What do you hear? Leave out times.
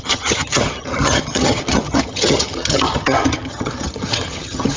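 Cardboard parcel being handled and opened: packing tape pulled and torn, and cardboard scraping and crinkling, with many sharp irregular knocks and crackles.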